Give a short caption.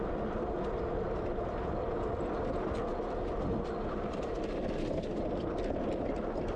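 Riding noise of a Sondors MadMods electric bike on a dirt trail: a steady hum and low rumble from the moving bike and its tyres on the dirt, with scattered small clicks and knocks from bumps.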